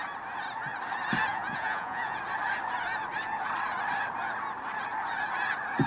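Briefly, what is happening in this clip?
A huge flock of migrating birds calling together in a dense, unbroken chorus of overlapping calls. A few brief soft clicks stand out now and then.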